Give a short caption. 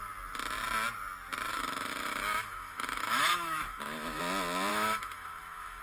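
Dirt bike engine revving up and down over and over while being ridden, its pitch climbing with each opening of the throttle and falling away as it eases off.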